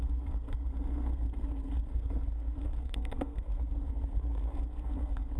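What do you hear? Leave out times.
Wind buffeting a helmet camera's microphone on a cyclocross bike at race speed, over the steady rumble of knobby tyres on wet grass and the clicks and rattle of the bike over the bumpy course.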